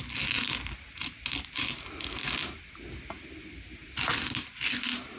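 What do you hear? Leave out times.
M&M's candies clicking and rattling against one another and the bowl as fingers push and sort them: a steady run of small, irregular clicks.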